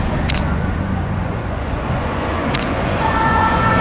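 Ricoh GR compact camera shutter clicking twice, each a quick double click, over the low hum of city street traffic. A steady high whine with several pitches starts about three seconds in.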